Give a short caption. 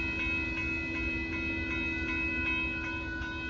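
Railroad grade-crossing warning bells ringing steadily over the low rumble of a passing Amtrak passenger train.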